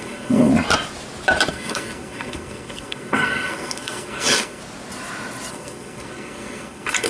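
Scattered light clicks and knocks as a polymer pistol frame is handled and set down on bench-block pads, and tools are picked up from the mat.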